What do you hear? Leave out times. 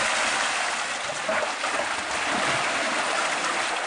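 Seawater rushing and churning through a narrow gully between shoreline rocks as the surge foams in and drains back out.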